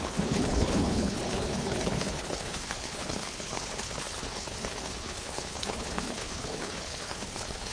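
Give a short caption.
Steady rain falling throughout.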